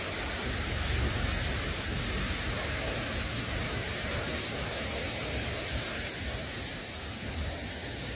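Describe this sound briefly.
Steady hiss of static-like noise, even across low and high pitches.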